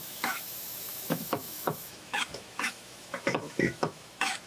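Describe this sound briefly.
Kitchen knife tapping and chopping on a plastic cutting board as sea squirt flesh is cut up and scraped.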